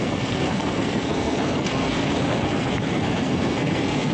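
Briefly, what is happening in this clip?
Mountain bike riding downhill on a dirt and gravel track: a steady rumble from its Hutchinson Toro 29x2.25 knobby tyres rolling over the ground, with wind rushing over the microphone and a few faint clicks and rattles from the bike.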